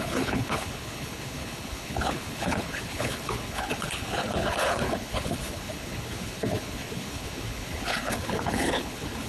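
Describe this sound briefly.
Cardboard packaging being handled and opened: scattered taps, scrapes and rustles as a box is unfolded and the stock AMD CPU cooler is lifted out of it.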